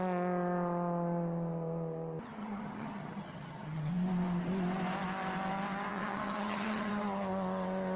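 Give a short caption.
Lada VFTS rally car engine revving hard, its pitch rising and falling as the driver brakes, changes gear and accelerates, with tyre squeal as the car slides through tight corners.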